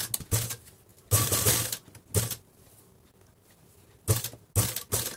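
Sewing machine stitching in a string of short bursts, each under a second, stopping and starting with pauses between.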